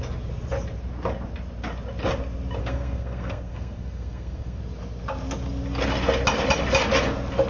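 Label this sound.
hydraulic breaker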